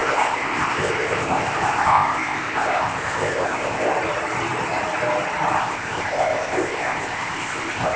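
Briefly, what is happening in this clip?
Heavy rain falling steadily, with water pouring off the edge of a roof.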